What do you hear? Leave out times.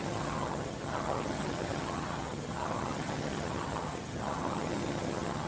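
Air-resistance rowing machine's fan flywheel whooshing under steady rowing.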